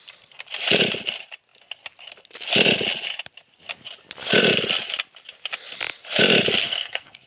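H&L 5200 two-stroke chainsaw being pull-started: five pulls on the recoil starter, each turning the engine over in a short burst, without the engine catching and running between pulls.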